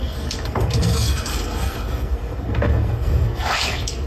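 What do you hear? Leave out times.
Handling noises on a workbench: a few soft knocks and short rubbing swishes as parts and tools are moved and set down, over a low steady room hum.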